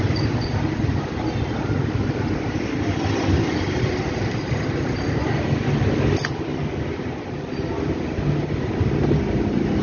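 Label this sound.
traffic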